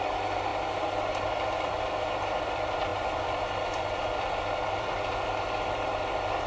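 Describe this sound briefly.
Mini lathe spinning up.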